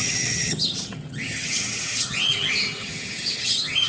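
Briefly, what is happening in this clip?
Cockatiel chick food-begging calls during hand-feeding: many short rising chirps repeated over a raspy hiss.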